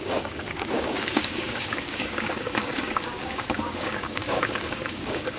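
A large pot of rice and lentils boiling hard over a wood fire: a dense, steady bubbling with many small pops.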